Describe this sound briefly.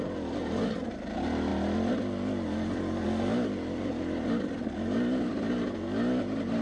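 Two-stroke Yamaha dirt bike engine heard close up from the bike, revving up and down continuously as it is ridden over a rough, rutted dirt trail.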